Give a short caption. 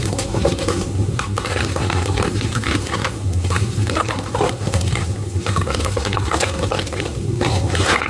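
Soaked Medicare White soap bar being squeezed and kneaded in the hand in a basin of lather: wet squelching and many irregular crackles of foam. A steady low hum runs underneath.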